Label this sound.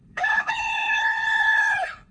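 rooster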